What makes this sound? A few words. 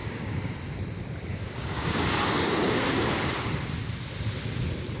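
ocean waves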